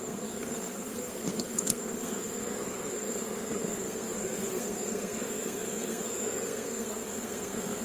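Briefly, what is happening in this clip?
Honeybees buzzing in a steady, dense hum from a strong colony in an open hive box, with a few faint clicks.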